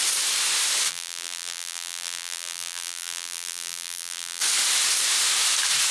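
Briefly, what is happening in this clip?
Steady outdoor hiss, even and rain-like, with a few scattered faint ticks: open-air field ambience.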